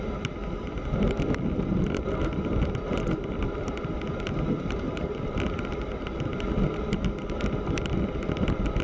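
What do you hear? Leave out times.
Bicycle riding over snow on a frozen lake: the steady rolling noise of the knobby tyres on the snow, with wind noise on the microphone.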